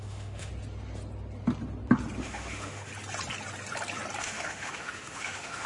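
Water running from a hose into a plastic container, filling it: the output of an atmospheric water generator. Before it, a steady low hum and two sharp knocks about one and a half seconds in.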